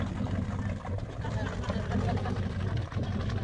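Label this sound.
boat engine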